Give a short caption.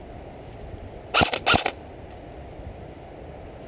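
Airsoft electric rifle firing single shots.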